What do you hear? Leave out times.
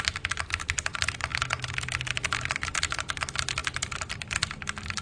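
Continuous rapid typing on a Bear65 Alice-layout mechanical keyboard with Purple Cow switches, a polycarbonate plate and GMK keycaps, unmodded.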